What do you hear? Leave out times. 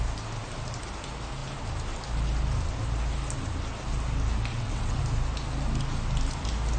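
Steady rain falling: an even hiss with scattered fine drop ticks over a deep low rumble.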